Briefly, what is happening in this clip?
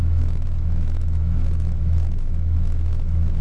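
Outboard motor running steadily with the boat under way, heard from inside the pilothouse cabin as a low, even drone over the rush of water along the hull.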